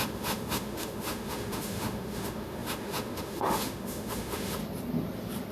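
Pencil scratching on sketchbook paper in short, repeated strokes, faint throughout, with one sharp knock about three and a half seconds in.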